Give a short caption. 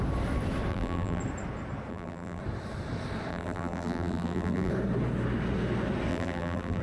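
Gale-force wind buffeting the microphone over the rumble of road traffic.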